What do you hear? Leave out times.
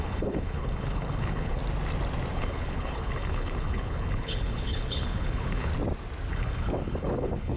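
Wind rumbling on the microphone over steady street traffic.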